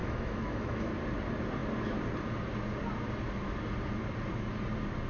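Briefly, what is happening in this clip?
Cabin noise of a Boeing 777-300ER taxiing, heard from a window seat by the wing: its GE90-115B engines at idle make a steady hum and rumble, with a few faint clicks.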